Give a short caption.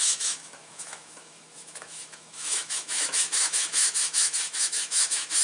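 Sandpaper rubbed over a model glider's wing in quick, even back-and-forth strokes, thinning the wing to lighten it. The sanding stops briefly a few times.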